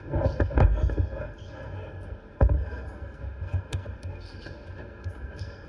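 Handling noise as a smartphone is fitted into a clamp-style mobile phone holder on a tripod pole: a cluster of knocks and clicks in the first second or so, a sharper knock about two and a half seconds in, then lighter clicks and rubbing as the holder is tightened.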